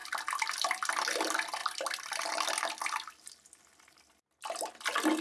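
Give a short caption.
A man's urine stream splashing into a toilet bowl, running steadily.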